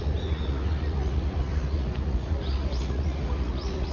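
Small birds chirping several times in short, high, falling calls over a steady low outdoor rumble.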